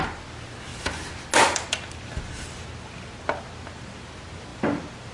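Metal Blu-ray steelbook case being closed by hand: a few clicks and clacks, the loudest a little under one and a half seconds in as the lid shuts. Lighter taps from handling the closed case follow near three and a half and four and a half seconds in.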